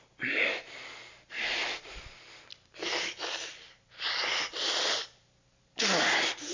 Sound effects > Human sounds and actions
Henchman #2 Fight Vocalizations
combat, enemy, fighting, gasp, goon, Henchman, punch, thug